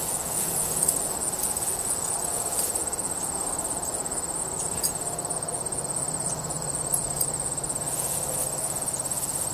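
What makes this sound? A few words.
insects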